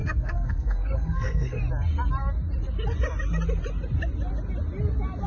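Crowd babble: many people talking at once close by, over a steady low rumble.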